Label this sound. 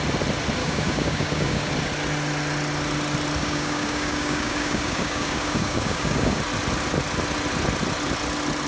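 radiator fan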